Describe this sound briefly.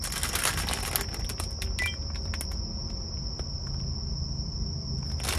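Plastic food packets crinkling in irregular bursts as they are picked up and handled.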